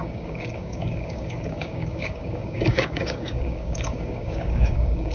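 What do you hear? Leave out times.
Close-miked chewing of a soft waffle sandwich, faint, with a few sharp wet mouth clicks scattered through it.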